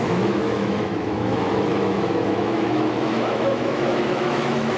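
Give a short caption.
Several dirt-track sport modified race cars running laps, their engines rising and falling in pitch.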